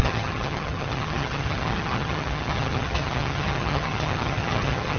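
Steady rain falling on window glass, with a few faint sharp drop ticks, over a continuous low rumble of freeway traffic.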